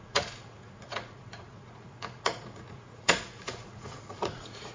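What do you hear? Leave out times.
Small screwdriver working screws out of a Night Owl DVR's plastic case, with irregular light clicks and taps of metal on plastic and screws set down on a wooden workbench.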